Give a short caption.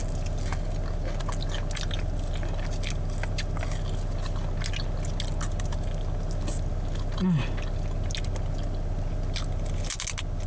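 Close-up chewing and biting into crunchy fried food.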